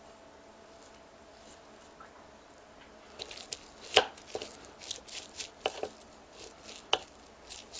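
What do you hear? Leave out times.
A plastic spatula mixing sticky cooked rice in a glass bowl: soft squishing with irregular clicks and taps of the spatula against the glass.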